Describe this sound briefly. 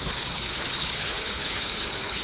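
Diesel engine of an old crawler piling rig running steadily under load as the rig climbs onto a low-loader trailer.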